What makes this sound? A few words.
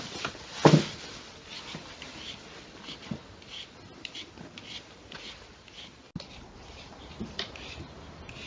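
vegetable peeler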